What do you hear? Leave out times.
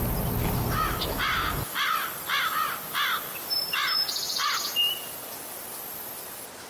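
Outdoor ambience: a bird calls a quick series of about eight slurred, arching chirps, over a steady faint high insect whine.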